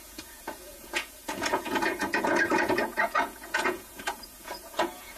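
Knocking and rattling on an old wooden plank door: a few scattered raps, then a quick rattling run of knocks in the middle, then a few more raps.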